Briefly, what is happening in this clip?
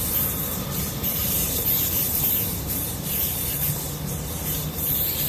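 A YoYoFactory PopStar yo-yo being played, its string giving a high, hissing rub that swells and fades unevenly.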